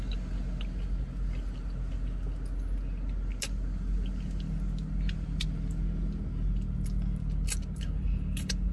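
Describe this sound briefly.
Steady low rumble inside a parked car, with scattered small clicks and smacks of someone eating fried chicken wings.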